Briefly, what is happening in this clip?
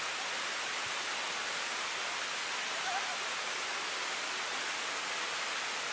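Waterfall: a steady, even rush of falling water that holds the same level throughout, with no pitch to it.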